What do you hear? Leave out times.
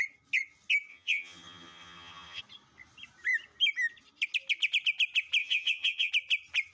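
Male greater green leafbird (cucak ijo) singing.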